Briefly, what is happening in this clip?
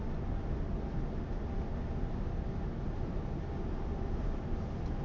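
Inside a lorry's cab while cruising on the motorway: the diesel engine and the road noise make a steady, unchanging drone, with a few held engine tones.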